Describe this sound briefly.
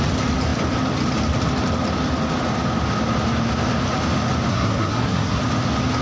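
Bus engine running steadily on the road.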